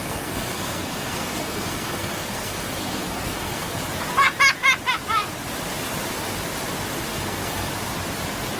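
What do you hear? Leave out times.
Steady rush of whitewater pouring over a low concrete weir into a creek.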